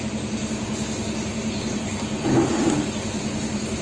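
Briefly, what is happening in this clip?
Steady electric hum of aquarium air pumps running the tanks' aeration.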